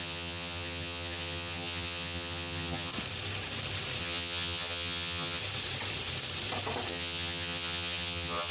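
Ground beef sizzling in hot oil in a frying pan with sautéed onion and bell pepper, a steady hiss. A wooden spatula breaks up and stirs the meat, adding short scraping taps against the pan from about halfway on, more often near the end.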